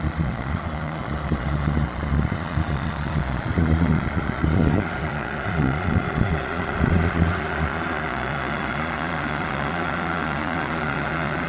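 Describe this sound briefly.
Kubota M6040 tractor's diesel engine running under load as it drags a rotary tiller through flooded paddy mud.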